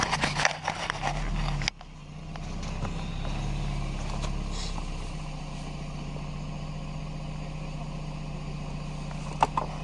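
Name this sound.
engine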